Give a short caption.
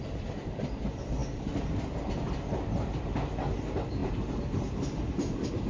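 Train wheels running over the rails with a clickety-clack.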